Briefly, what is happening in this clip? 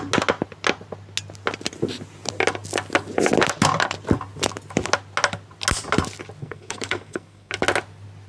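Irregular crackling, clicking and rustling of handling close to the microphone, as hands work a piece of plasticine and grip the phone.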